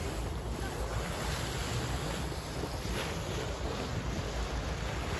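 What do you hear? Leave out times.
Sea water rushing along the hull of a boat under way, with wind buffeting the microphone and a low steady rumble underneath.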